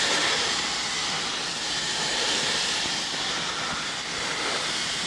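Halibut fillets sizzling on the oiled, high-heat grates of a Napoleon Prestige Pro 500 gas grill running at about 600 degrees: a steady hiss that starts suddenly as the first piece goes down.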